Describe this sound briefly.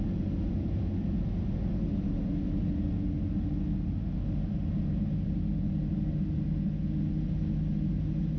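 Steady cabin noise of a Boeing 767-300ER climbing after takeoff: a loud, low rumble of the jet engines and rushing air, with faint engine tones that shift slightly in pitch.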